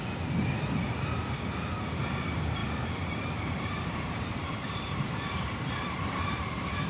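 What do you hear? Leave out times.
Freight train of autorack cars rolling past, the steady running noise of steel wheels on rails.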